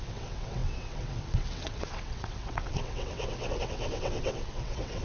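Steel fine nib of a Waldmann Tuscany fountain pen writing on paper, with faint scratching and a few light ticks. It is loudest during a stretch of back-and-forth scribbling from about two and a half to four and a half seconds in.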